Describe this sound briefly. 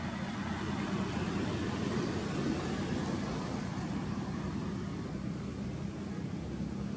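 A motor vehicle passing on the road.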